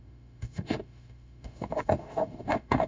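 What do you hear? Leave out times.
Small plastic toy figures being handled and set down on a tabletop.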